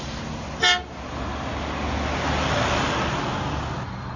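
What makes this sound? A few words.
dump truck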